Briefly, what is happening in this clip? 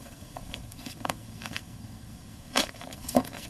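Hands sorting paper-wrapped pastel sticks out of a plastic case: irregular clicks and knocks of sticks and case, with rustling in between.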